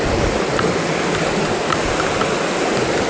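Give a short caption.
Mountain stream rushing steadily past a rocky bank, with a few faint clicks scattered through.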